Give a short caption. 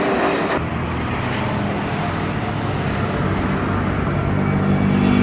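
Airliner jet engines at high power in three cut-together stretches. First an Airbus A330 climbing away after takeoff.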